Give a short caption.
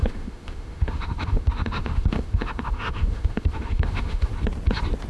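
A stylus scratching and tapping as words are handwritten, in short scratchy strokes with irregular small knocks.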